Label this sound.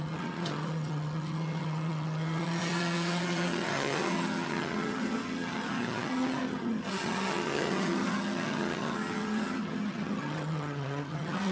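car engine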